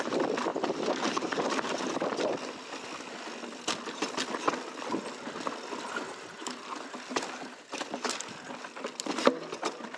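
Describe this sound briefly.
Mountain bike riding over dirt and rock singletrack: tyres rolling and crunching over dirt, leaves and stones, with frequent short rattles and knocks from the bike.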